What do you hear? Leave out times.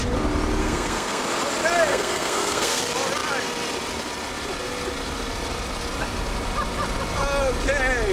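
1969 Camaro's 572 cubic inch twin-turbo big-block V8 pulling hard through the gears, the revs climbing and dropping back at each shift, with a high turbo whistle during the pulls.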